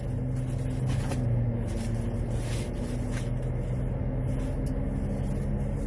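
Car idling: a steady low hum heard inside the cabin, with a few faint clicks and rustles from a handbag being rummaged through.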